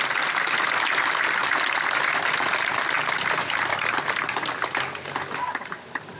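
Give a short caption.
Audience applause made of many hands clapping.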